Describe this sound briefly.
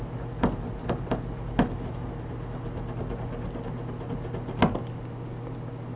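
Irregular small clicks and taps of hand tools working on a smartphone.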